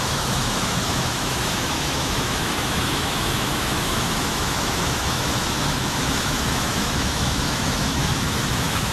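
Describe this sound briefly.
Waterfall pouring into a rock pool, a steady rush of water.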